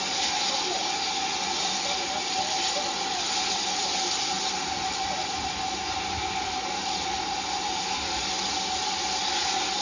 5.20pm train departing Swanage for Norden. Recorded using the on-board microphones of a DR-05 with windshield.